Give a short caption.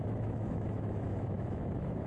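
Caterham Seven 360's 2.0-litre four-cylinder engine running hard at track speed, heard under a heavy rush of wind over the open cockpit.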